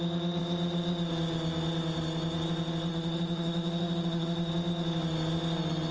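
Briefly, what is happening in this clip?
Quadcopter drone's motors and propellers running with a steady hum.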